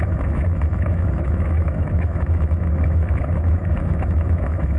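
Wind buffeting and road rumble picked up by a bicycle-mounted GoPro camera's microphone as the bike rolls along a paved road: a loud, steady low rumble.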